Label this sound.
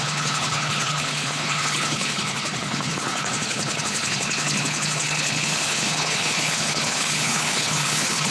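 blimp engine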